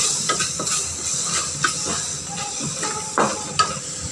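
A spoon stirring and scraping thick onion-tomato masala around a stainless steel kadai, over a steady light sizzle on a medium flame. A sharper knock comes about three and a half seconds in.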